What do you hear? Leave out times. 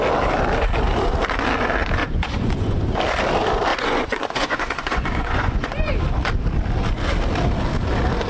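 Skateboard wheels rolling on concrete, with the metal trucks grinding along a concrete curb edge in slappy curb grinds and the board clacking against the pavement.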